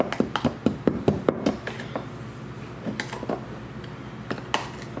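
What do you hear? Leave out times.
Metal spoon scraping and knocking inside a jar of hardened, caked brown sugar, chipping it loose.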